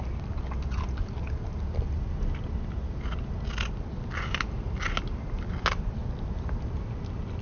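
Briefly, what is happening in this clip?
A corgi puppy chewing and biting a watermelon rind.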